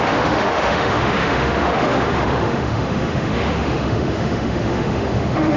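Pool water splashing and lapping around a swimmer standing in an indoor swimming pool. It is a steady rush of water noise that swells about half a second in.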